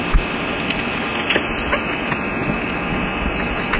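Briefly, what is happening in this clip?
Tape being handled and pressed down to seal the gaps around a table saw's dust hood: scattered clicks and crinkles.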